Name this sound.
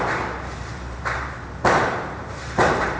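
construction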